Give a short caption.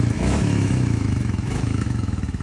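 A new Royal Enfield Bullet 350's single-cylinder engine running loudly, with a rapid, even exhaust pulse, started up to show off its sound.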